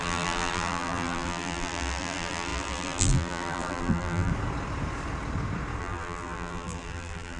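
Tractor engine idling steadily, under a constant rush of outdoor noise, with a sharp knock about three seconds in and a few low thumps just after.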